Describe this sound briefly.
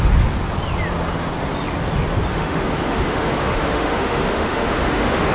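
Small surf breaking on a sandy beach.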